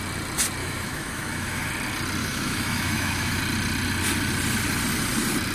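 Honda car engine idling steadily with the air conditioning on, heard from beside the open engine bay. A single sharp click about half a second in.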